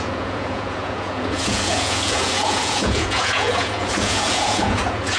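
Kitchen tap running into a sink for a few seconds, starting about one and a half seconds in, with a few low knocks as things are handled under the stream. A low steady hum sits underneath throughout.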